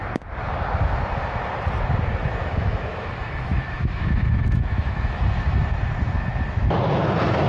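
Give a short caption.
Military fighter jet engines. First a steady high whine over a low rumble, with a couple of sharp knocks, as a jet taxies at low power.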